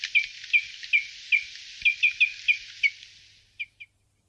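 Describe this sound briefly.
Two-barred crossbills calling.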